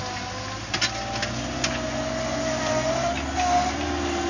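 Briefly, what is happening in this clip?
TCM Tomfighter 808A mini wheel loader's engine running under load as the bucket digs into a dirt pile and lifts, with a whine that rises and falls with the revs.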